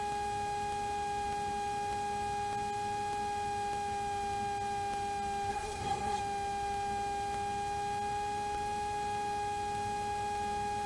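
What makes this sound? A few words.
hum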